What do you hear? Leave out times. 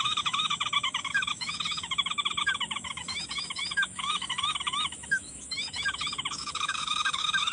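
Ruddy-breasted crakes calling: long trills of rapid notes, the first falling slowly in pitch.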